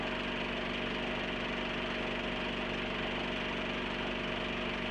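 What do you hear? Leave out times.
Steady mechanical whirring hum with hiss, unchanging throughout.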